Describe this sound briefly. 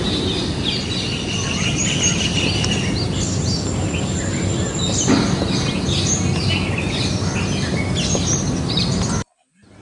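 Outdoor ambience: birds chirping and calling over a steady background noise.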